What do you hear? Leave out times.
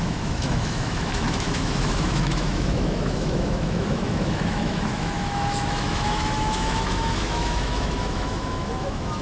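Motorcycle engine running at low speed through stopped traffic, with other vehicles' engines around it and wind rumbling on the microphone.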